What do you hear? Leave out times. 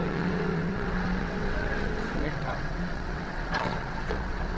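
Electric juice extractor running with a steady low hum as whole apple-mangoes are fed in and crushed.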